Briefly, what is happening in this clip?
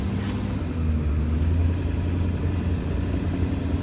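Duramax turbo-diesel with a 4-inch exhaust, heard inside the cab: a steady low drone from the engine and exhaust that gets louder over the stretch as its pitch shifts, with a few sharp clicks.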